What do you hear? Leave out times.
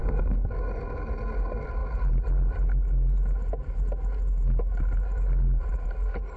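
Wind buffeting a bicycle-mounted camera's microphone, a loud, constant low rumble, mixed with the rattle and knocks of the bike rolling over pavement cracks.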